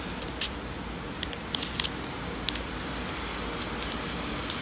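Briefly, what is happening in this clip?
Sheet of origami paper being folded and creased by hand.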